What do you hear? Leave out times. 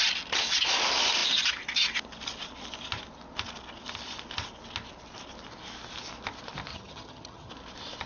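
Gloved hands handling raw bacon-wrapped chicken rolls on a metal baking tray.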